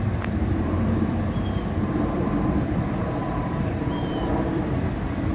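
2014 Hyundai Santa Fe driving slowly along the street, a steady low engine and tyre sound, its engine running again after a repair of damaged bearings. A single sharp click comes just under half a second in.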